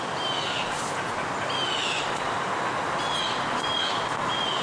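A bird chirping repeatedly in short, falling notes over a faint steady outdoor hiss.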